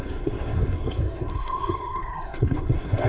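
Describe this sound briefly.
Mountain bike rattling and clattering down a rocky, rooty trail, heard close up from an on-bike camera: tyre rumble, chain and frame rattle, and many short knocks as the wheels hit rocks.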